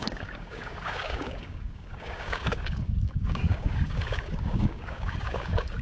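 Water sloshing and splashing in irregular bursts, over a steady low rumble of wind on the microphone.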